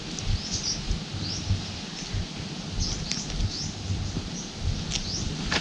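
Small birds chirping: short rising chirps repeated every second or so, over a low rumble, with a few sharp clicks near the end.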